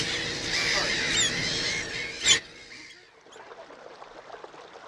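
A gull breeding colony calling together, with the sharp piping calls of a Eurasian oystercatcher standing out. The calling cuts off suddenly about two and a half seconds in, leaving a faint steady hiss.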